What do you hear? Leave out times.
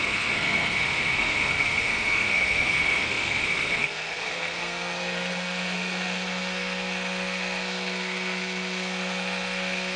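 Angle grinder running continuously, grinding and polishing a steel sickle blade.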